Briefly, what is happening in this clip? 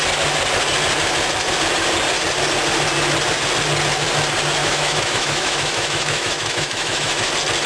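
Gasoline two-cylinder engine of a 1941 John Deere B tractor running steadily, a fast, even run of exhaust pulses.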